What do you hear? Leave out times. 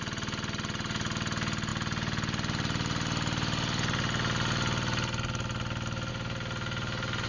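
Quick G3000 two-wheel hand tractor's single-cylinder diesel engine running steadily with a rapid, even chugging while it pulls a plough through soil on steel cage wheels.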